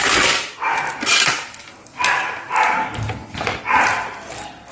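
A dog barking repeatedly, about five short barks spread through a few seconds, with a sharp click about one and a half seconds in.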